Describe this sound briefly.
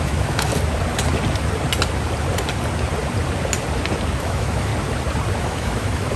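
A small forest creek running over rocks in a little cascade.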